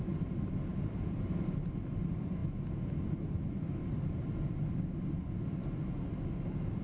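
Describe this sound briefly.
Inside the cabin of a Boeing 777 taxiing: a steady low rumble from the idling engines and cabin air, with a faint steady high whine above it.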